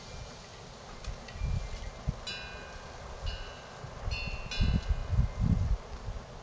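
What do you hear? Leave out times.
Wind chimes ringing now and then, a few high notes at a time.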